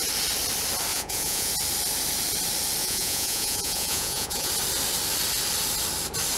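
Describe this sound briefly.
A steady spraying hiss that holds level throughout, with a few very brief breaks.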